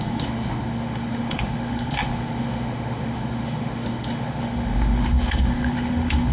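Scattered clicks of a computer mouse and keyboard, with a quick run of clicks and low thumps about four and a half seconds in.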